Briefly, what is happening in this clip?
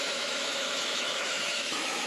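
An Everlast air plasma cutter on a CNC plasma table cutting steel plate.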